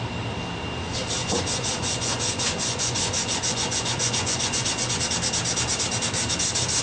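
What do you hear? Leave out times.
Applicator pad rubbed quickly back and forth over a bare wood board, working in leather dye straight from the bottle.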